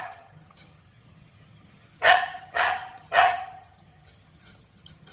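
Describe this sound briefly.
A dog barking in short runs: four barks, a pause, three barks, a pause.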